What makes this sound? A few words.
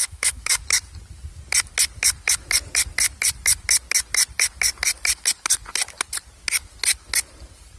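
hand rubbing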